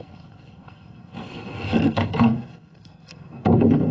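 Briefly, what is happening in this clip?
A thin plastic jar is handled and tipped out, giving knocks and crackling rustles of plastic.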